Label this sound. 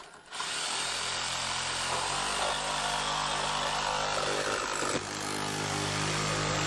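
power saw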